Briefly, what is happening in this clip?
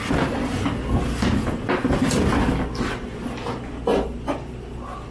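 Cardboard kit box and its inner boxes being handled, with plastic parts bags rustling.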